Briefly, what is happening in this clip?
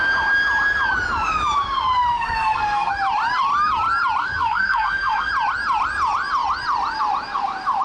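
UK police car sirens.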